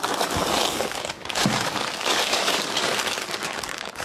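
Clear plastic zip-lock bag crinkling and rustling steadily as it is handled, with many small crackles.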